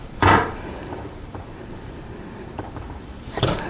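Plastic pom-pom maker knocking lightly on a tabletop as yarn is pulled tight around it into a knot: one sharp click about half a second in, then a couple of fainter clicks near the end.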